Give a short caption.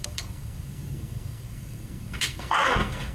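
Knocks, rattles and a scrape of things being moved about in a shed.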